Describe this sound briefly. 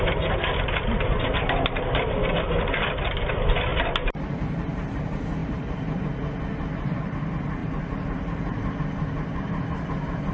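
Heavy vehicle engine noise.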